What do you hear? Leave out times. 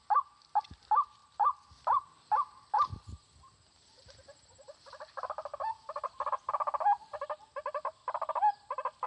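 White-breasted waterhen calling.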